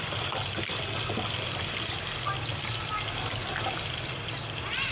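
Soft wet squelching and squishing as pork pieces are kneaded in a sticky marinade by a plastic-gloved hand in a stainless steel bowl, with scattered small clicks over a steady low hum.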